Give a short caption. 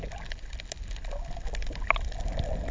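Muffled underwater water noise picked up through a waterproof camera housing while snorkeling over a reef.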